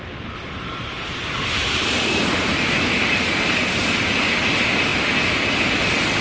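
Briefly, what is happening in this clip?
Shinkansen train moving along the track past the platform.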